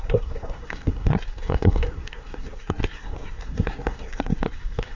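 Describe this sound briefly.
Underwater sound picked up by a camera below the surface.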